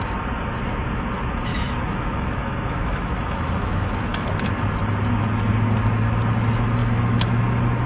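A boat motor's steady low hum, growing louder about four and a half seconds in, over a constant rushing noise.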